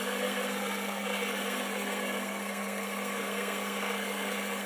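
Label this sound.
lathe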